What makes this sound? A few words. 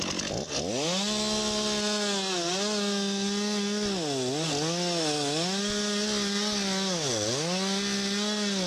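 chainsaw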